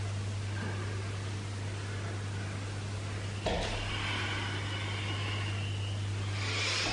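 A steady low electrical hum with faint hiss. About halfway through, a low rumble and a brighter hiss start suddenly and swell near the end.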